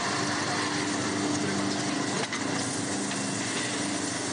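Automatic brake-lining drilling machine running: a steady mechanical whir of its drill-head motors, with a hum that cuts in and out and a single sharp click about two and a half seconds in.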